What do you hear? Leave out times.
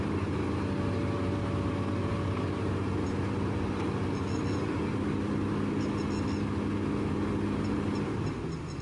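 SANY crawler excavator's diesel engine running steadily at high revs, working under load as the machine climbs and pushes onto a flatbed truck.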